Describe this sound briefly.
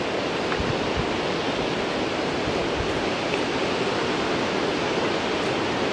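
Steady rushing noise of sea surf and wind.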